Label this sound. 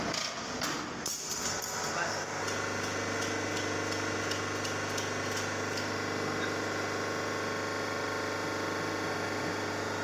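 bending machine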